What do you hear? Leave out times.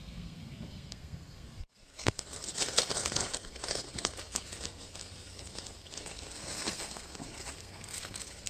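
Dry fallen leaves and twigs rustling and crackling under a hand working through the forest floor litter.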